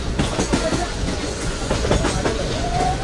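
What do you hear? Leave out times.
Passenger train coach rolling along the track, heard from an open door.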